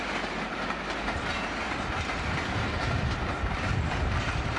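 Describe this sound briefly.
Locomotive-hauled passenger train of British Rail coaches, drawn by an AC electric locomotive, rolling slowly across station pointwork.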